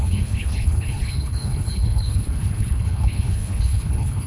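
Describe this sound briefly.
Outdoor ambience.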